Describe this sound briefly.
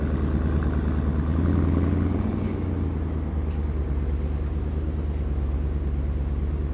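Porsche Panamera Turbo S twin-turbo V8 running at a raised idle just after start-up, swelling briefly a couple of times.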